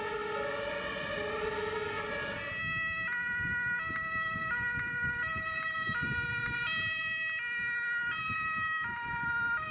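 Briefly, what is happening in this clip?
German two-tone emergency siren (Martinshorn) on ambulances, alternating between a high and a low note over engine and road noise.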